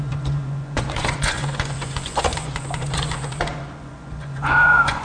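Scattered light plastic clicks and rattles from the CD changer's disc-magazine mechanism being worked by hand to free a jammed magazine, over a faint steady hum.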